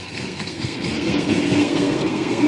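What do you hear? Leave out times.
Waratah double-deck electric train pulling into the platform and slowing, with a rising rumble as it comes alongside. Its electric drive whines in several falling tones as it brakes.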